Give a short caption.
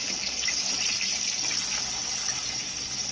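Chopped raw potatoes sizzling in hot oil in a kadai.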